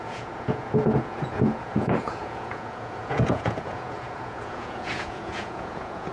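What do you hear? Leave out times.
Plywood top panel set down into the glued rabbets of a plywood cabinet box: a handful of hollow wooden knocks and clunks.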